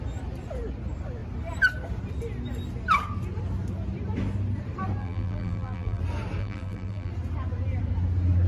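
A dog barking twice, two short loud barks about a second apart, over background chatter.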